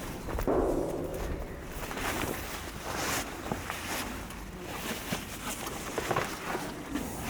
Montagnole, France - Horses eating
Coming back from the mine, we found horses near the car, looking at us. We gave them green grass, it was so good ! Sometimes drinking, sometimes with the flies.